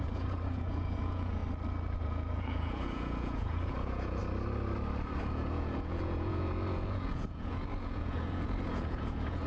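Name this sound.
motorcycle engine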